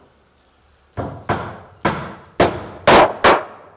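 Hammer driving a nail into a wooden boat plank: six quick, sharp blows about half a second apart, starting about a second in, each ringing briefly. The later blows are the loudest.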